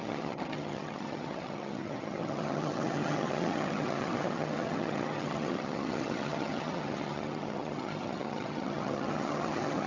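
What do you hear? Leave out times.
Sea surf washing against a rocky shore: a continuous rush that swells a few times.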